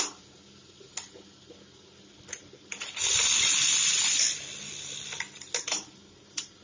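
Brother 814-2 buttonhole sewing machine running a stitch cycle: its motor hums steadily with a few sharp clicks, and about two and a half seconds in comes one loud burst of high-speed stitching, just over a second long, that cuts off abruptly as the machine stops. The stitching sounds smooth and light.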